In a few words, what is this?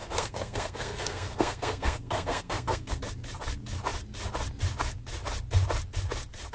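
shoe brush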